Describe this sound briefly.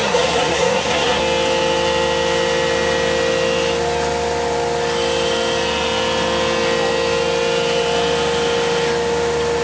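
A fishing boat's onboard diesel machinery running steadily: a loud, even drone with a strong whining tone over it.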